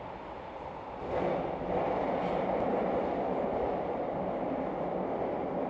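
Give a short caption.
Bucharest Metro train in motion, heard from inside the passenger car: a continuous running rumble of the car on the track.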